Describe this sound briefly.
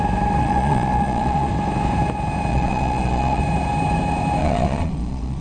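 Stepper motors of a homemade CNC milling machine whining as its axes move. The whine comes in stretches with a changing pitch.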